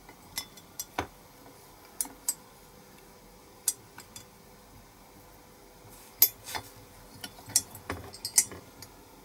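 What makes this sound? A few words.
drill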